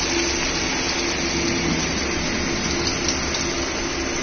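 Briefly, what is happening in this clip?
Puri deep-frying in hot oil in an iron kadhai, a steady sizzle.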